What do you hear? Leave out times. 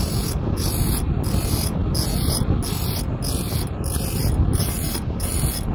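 Bandsaw blade sharpener at work.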